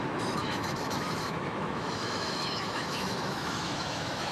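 Steady road noise inside a moving car's cabin at motorway speed: tyre and wind noise as one continuous hum.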